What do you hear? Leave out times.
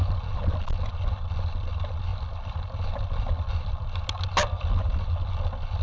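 Mountain bike ridden over a rough forest trail: a steady, loud wind rumble on the microphone, with the bike rattling and a couple of sharp knocks over bumps.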